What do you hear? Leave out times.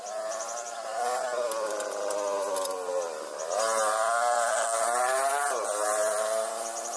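A motorcycle passing by.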